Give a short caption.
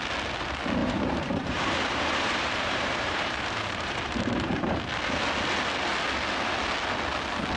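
Fireworks display: a dense, continuous hissing crackle like heavy rain.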